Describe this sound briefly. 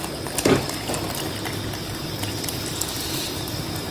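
Milk being poured into a pan of mashed mango, faint and steady.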